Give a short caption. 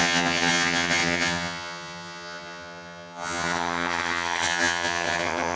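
Indian Railways express trains passing at speed.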